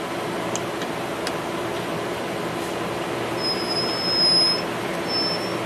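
Arpeco label machine running fast at its 100 setting, a steady mechanical drone with a couple of light ticks early on. A high, thin squeal starts about three and a half seconds in, stops, and comes back briefly near the end.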